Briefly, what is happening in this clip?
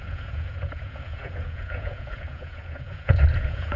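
Water rushing and splashing along the hull of a small plywood sailboat driving fast through chop.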